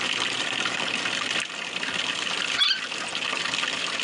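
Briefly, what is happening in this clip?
Water spraying and splashing steadily onto dirt.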